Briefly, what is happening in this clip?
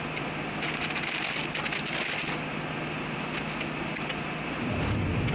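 Metal hardware clinking and rattling as the planer's steel mobile stand is assembled: scattered sharp clicks and jangles of bolts, nuts and parts being handled, over a steady low hum.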